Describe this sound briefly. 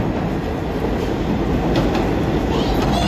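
New York City subway train approaching on the Brighton Line, its rumble growing steadily louder.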